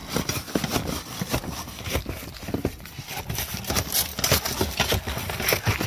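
Footsteps on an asphalt-shingle roof: a run of irregular knocks and scuffs over a steady low rumble.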